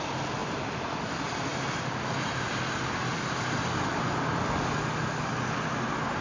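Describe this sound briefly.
A motor vehicle passing on the street.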